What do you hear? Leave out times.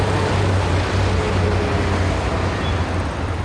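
Steady city street ambience: a continuous wash of traffic noise with a low rumble.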